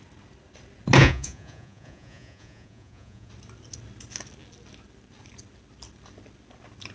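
A person eating a steamed momo dumpling: one loud, short thump about half a second in, then faint chewing with small mouth clicks from about three and a half seconds in.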